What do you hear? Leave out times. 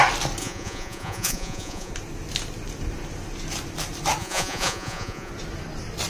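Chef's knife chopping a bunch of radish leaves on a wooden cutting board: irregular knife strokes and knocks of the blade on the board.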